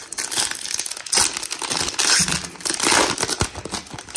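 A foil baseball-card pack wrapper being torn open and crinkled by hand: an irregular run of crackling and ripping, loudest about two-thirds of the way through.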